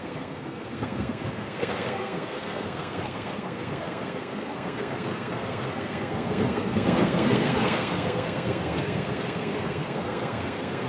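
Sea waves washing in and breaking over shoreline rocks, a steady rush of surf; a bigger wave breaks louder about seven seconds in.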